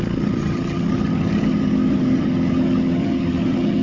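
Dirt bike engine running under way, its note rising a little and growing louder about one and a half seconds in, then holding steady.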